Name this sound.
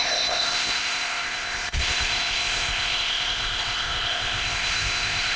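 steam locomotive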